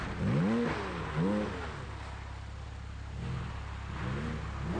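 Porsche 718 GT4 flat-six engine revving up and down in quick throttle blips, three in the first two seconds and three more near the end, over a steady low engine rumble.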